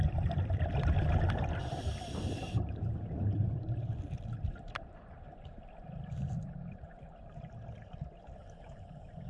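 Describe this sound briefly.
Scuba diver breathing through a regulator underwater: four long bursts of exhaled bubbles rumbling, with a short hiss of the regulator between them on each inhale.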